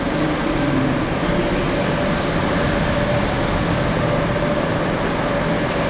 Chapter VII of Ascolto il tuo cuore, città. I listen to your heart, city
Saturday March 14th 2020. Crossing the open-air market of Piazza Madama Cristina, then Porta Nuova train station, Turin, and back. Four days after emergency disposition due to the epidemic of COVID19.
Start at 11:00 p.m. end at 11:44 p.m. duration of recording 43'57''
The entire path is associated with a synchronized GPS track recorded in the (kmz, kml, gpx) files downloadable here:
Piemonte, Italia, 14 March 2020, 11:00